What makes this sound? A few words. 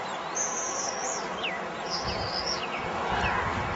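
bird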